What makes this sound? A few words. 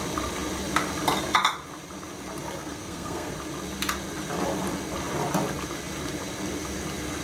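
boiling pot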